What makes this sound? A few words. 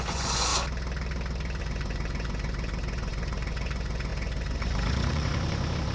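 tractor engine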